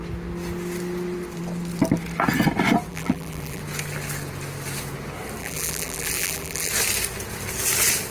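A bee buzzes in a steady low hum that fades out about five seconds in. A quick burst of sharp clicks and knocks comes about two to three seconds in, followed by rustling of grass and leaves.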